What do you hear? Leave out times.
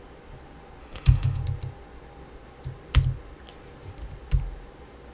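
Keystrokes on a computer keyboard, some perhaps mouse clicks, each with a dull knock.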